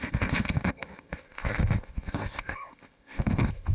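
Swimming-pool water splashing and sloshing against a camera held at the waterline, in loud bursts with short lulls between them.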